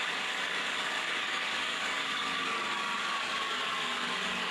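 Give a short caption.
Automatic wood-leg turning machine (copy lathe) running.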